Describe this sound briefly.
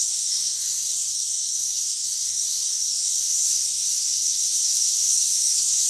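A woman's long, steady hissed 'sss', the healing sound of the Metal element in Do-In, made while slowly breathing out.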